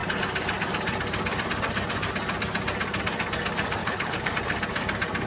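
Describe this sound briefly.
Tractor engine running steadily under load while pulling a potato digger, with a fast, regular clatter from the machinery.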